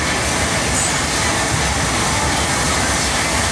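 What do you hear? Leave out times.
Steady, loud background noise that holds at one level with no distinct events.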